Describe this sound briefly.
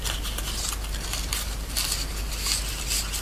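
Soft rustling and crinkling of a strip of paper tape being coiled up between the fingers, over a faint steady low hum.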